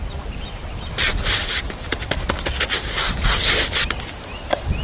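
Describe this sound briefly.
Hands crumbling dried herbs over a raw lamb shoulder and rubbing them into the meat.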